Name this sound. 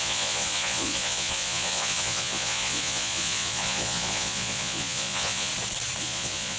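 frying food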